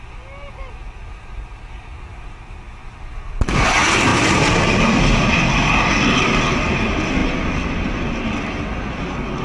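Jet aircraft launching from an aircraft carrier's catapult: a sharp crack a little under three and a half seconds in, then a loud jet engine roar that comes on suddenly and slowly fades as the aircraft moves away.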